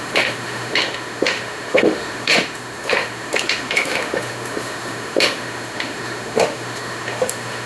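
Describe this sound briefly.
A hand squeezing and stirring a wet, watery dough mix with ice cubes in a plastic mixing bowl: irregular sharp clicks and squelches as the ice knocks against the bowl.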